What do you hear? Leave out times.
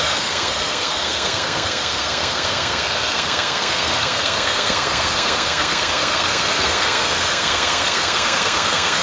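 Snowmelt stream cascading over boulders in a rocky gully: a steady rush of water.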